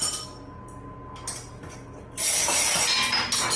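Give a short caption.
Dishes and utensils clinking: a couple of light clinks.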